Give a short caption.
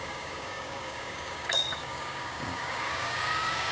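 Terumo TSCD II sterile tube welder starting a cycle.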